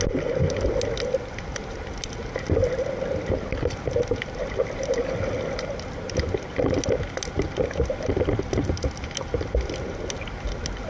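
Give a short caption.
Underwater sound picked up by a submerged camera: a murky gurgling wash of moving water with many scattered sharp clicks and knocks.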